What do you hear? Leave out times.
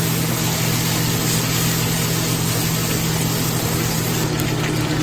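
Chicken and shrimp sizzling in a non-stick wok.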